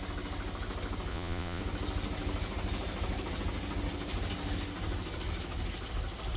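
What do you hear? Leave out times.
Swaraj 735 FE tractor's three-cylinder diesel engine running steadily with a low, even knocking beat.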